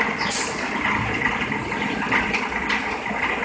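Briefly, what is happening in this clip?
Machinery of a PS foam sheet and food-container production line running with a steady mechanical din, with brief sharp noises several times.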